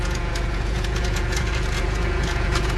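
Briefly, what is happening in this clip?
YuMZ D-65 tractor's diesel engine running steadily while driving a PTO forestry winch converted from a Star 66 truck winch, which is pulling in its steel cable.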